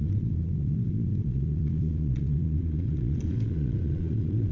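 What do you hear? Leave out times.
Steady low rumble with scattered clicks and knocks, as plastic and metal appliance parts are handled.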